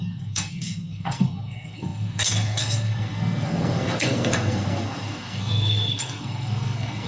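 Scattered sharp clinks of metal kitchen utensils and dishes knocking together, about eight in all, the loudest about two and a half seconds in, over a low steady hum.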